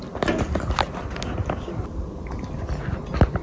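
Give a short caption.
Baby monkey sucking milk from a plastic feeding bottle: a run of small smacking clicks.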